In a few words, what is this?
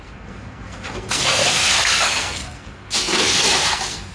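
broom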